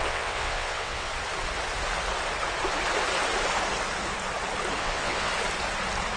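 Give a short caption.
Sea waves washing.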